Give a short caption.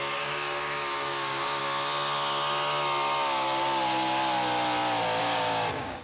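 Pro stock four-wheel-drive pulling truck engine at full throttle.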